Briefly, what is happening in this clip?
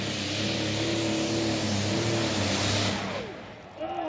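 Big tractor-pulling engines running flat out under load. Several runs follow one another with abrupt cuts, each a loud, heavy engine drone; in the longest stretch the pitch wavers up and down as the engine labours.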